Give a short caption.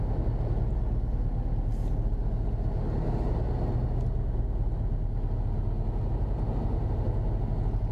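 Fishing boat's engine running steadily: a loud, even low drone.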